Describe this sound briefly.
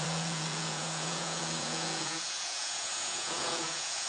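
Angle grinder running and cutting a hole in a plastic water tank.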